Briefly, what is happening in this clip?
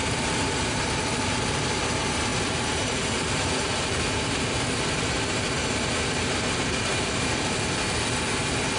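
Large band sawmill sawing a big log as the carriage feeds it through the blade: a loud, steady hiss with high, even tones that holds without a break.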